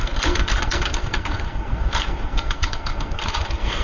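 Typing on a computer keyboard: an irregular run of key clicks as a word is typed in pinyin.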